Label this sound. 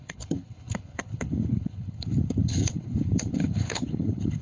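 digging stick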